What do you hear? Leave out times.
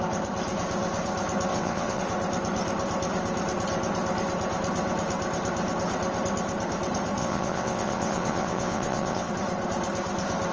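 Small stationary engine running steadily, belt-driving a flywheel chaff cutter as green fodder stalks are fed in and chopped, an even, fast mechanical clatter.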